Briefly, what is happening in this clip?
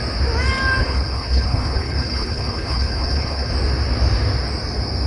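Crickets chirring in a steady high-pitched chorus over a low rumble.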